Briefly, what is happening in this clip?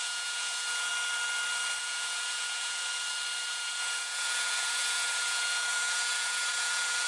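Drill press boring the tang hole in a tiger maple knife-handle block, a quiet motor hum with a few light clicks.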